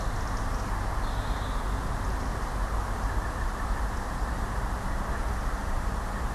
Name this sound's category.
Soundscapes > Nature